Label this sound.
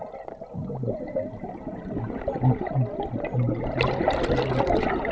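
scuba bubbles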